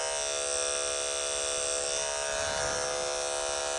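Andis electric pet clipper with a #30 blade running at a steady buzz while it trims hair from between a dog's paw pads.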